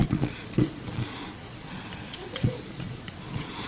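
Plastic action figure being handled: a Transformers Siege Soundwave's chest door and a cassette figure clicking and tapping as the cassette is fitted into the chest compartment. There are several small clicks in the first second and one more about two and a half seconds in.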